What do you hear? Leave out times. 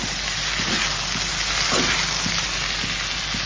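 Pasta and vegetables sizzling in oil in a steel kadai while being stirred with a spoon.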